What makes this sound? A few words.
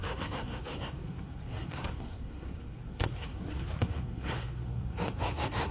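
woodworking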